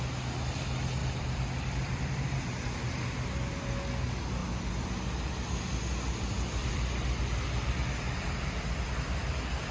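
Heavy rain falling steadily, with a low engine hum from traffic driving through the flooded street underneath.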